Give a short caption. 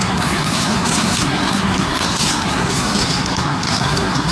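Folded paper units of a 3D origami model rustling and clicking as fingers handle them: scattered small crackles and ticks over a steady low hum.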